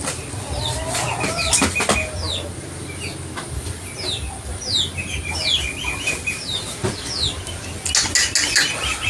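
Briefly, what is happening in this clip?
Birds calling.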